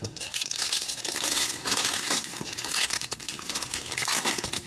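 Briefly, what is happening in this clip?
Upper Deck Series One hockey card foil pack crinkling as it is pulled from the box and torn open by hand.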